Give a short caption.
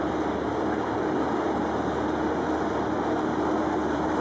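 Water rushing and churning in the bow wave and wash of a passing inland barge combination.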